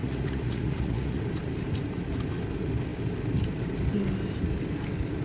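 Steady low rumble of a vehicle's engine and road noise heard inside the cabin, with scattered faint light ticks.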